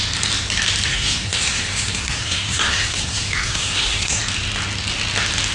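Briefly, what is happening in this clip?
Steady crackling, hissing noise with scattered clicks over a low steady hum.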